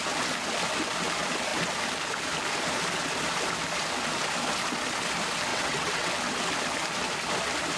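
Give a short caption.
Small waterfall trickling and splashing down rocks: a steady, even hiss of falling water.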